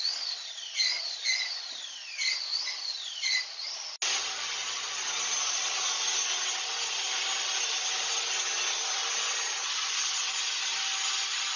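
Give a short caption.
Makita angle grinder with a polishing pad working over a painted concrete floor. Its high whine sags in pitch each time the pad is pressed into the floor and picks up again, over and over.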